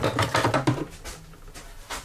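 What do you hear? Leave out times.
Hard plastic parts of an Eheim Pro3 2080 canister filter clicking and knocking as the pre-filter tray is handled and lifted out.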